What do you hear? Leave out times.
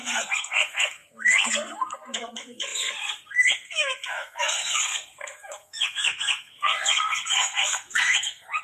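Rose-ringed parakeets chattering: a steady run of short, rapid calls that glide quickly up and down in pitch, with speech-like mumbling among them.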